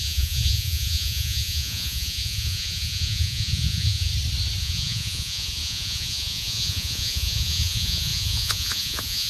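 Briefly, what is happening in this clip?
Cicadas buzzing.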